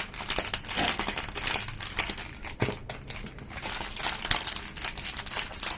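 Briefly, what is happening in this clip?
Plastic biscuit wrappers crinkling as the packets are picked up, handled and set down on a table, in bouts with short pauses.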